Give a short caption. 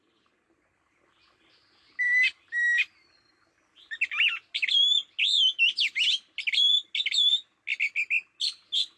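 Oriental magpie-robin singing.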